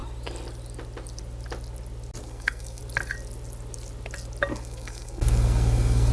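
Chopsticks tossing and stirring spicy instant noodles in a sticky sauce on a plate: soft, scattered wet clicks and squelches. Under them runs a steady low hum that gets louder near the end.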